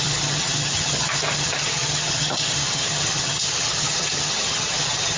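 Garlic cloves frying in oil in a stainless-steel pot under freshly added ground spices: a steady sizzle with a few scattered sharp pops.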